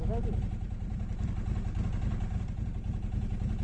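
OSM SM1000 snowmobile engine running steadily at low revs while the stuck machine fails to move off in deep snow.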